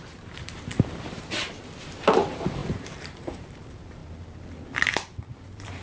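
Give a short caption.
Stiff plastic blister packaging of new titanium drill bits being cut open with scissors and pulled apart: irregular crackling, crinkling and snipping.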